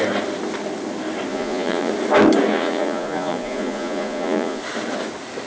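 Steady background hiss with faint low voices, broken by one loud, short thump about two and a half seconds in.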